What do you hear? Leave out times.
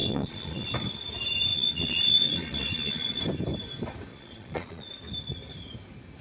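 Passenger train coaches rolling past close by: a loud rumble with rhythmic wheel clatter over the rail joints and a steady high wheel squeal.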